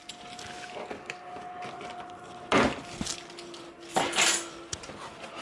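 A cardboard monitor box being handled on a desk: a sharp knock about two and a half seconds in, then a short scraping rustle a little over a second later.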